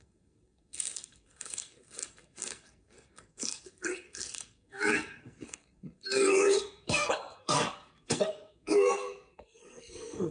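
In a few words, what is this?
coughing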